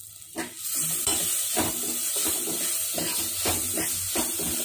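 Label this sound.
frying spices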